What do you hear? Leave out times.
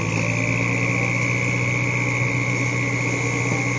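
Light dump truck's diesel engine running steadily as its hydraulic hoist tips the bed to unload sand, with a steady high whine over the engine note.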